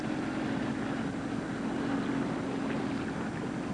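Boat motor running at a steady trolling speed, a constant drone with a little wind and water noise.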